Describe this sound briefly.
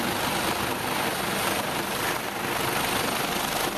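Rescue helicopter hovering close by, its rotor beating rapidly and steadily over a loud, even engine noise.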